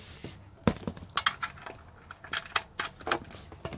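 Handling noise: a scattered series of small clicks and knocks as hands work a USB charging cable and a wireless microphone. The sharpest knock comes about a second in.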